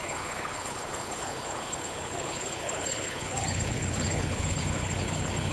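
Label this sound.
insect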